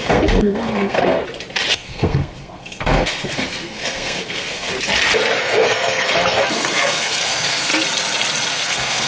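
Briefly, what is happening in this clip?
Groceries being put away by hand: plastic packaging crinkling and items knocking onto the counter and pantry shelves.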